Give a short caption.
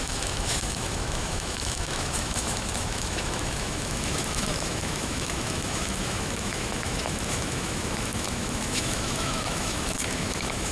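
Campfire embers crackling steadily under a wire grill grate.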